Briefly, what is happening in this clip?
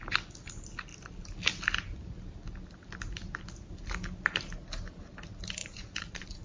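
Thick slime being squeezed out of a plastic piping bag onto wet slime: soft, irregular wet crackling and small popping clicks.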